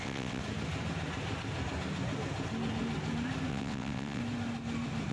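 Auto-rickshaw engine idling amid dense street noise, with a low steady drone that shifts pitch a few times in the second half.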